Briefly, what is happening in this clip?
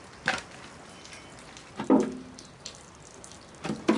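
Wooden firewood sticks knocking against a sheet-metal barrel stove as they are pushed into its firebox opening: a handful of separate clunks.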